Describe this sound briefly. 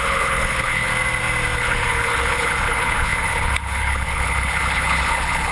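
Sport bike engine running at speed on track, heard from a camera mounted low on its fairing over heavy wind rush.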